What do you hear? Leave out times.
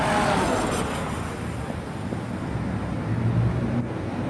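Road traffic.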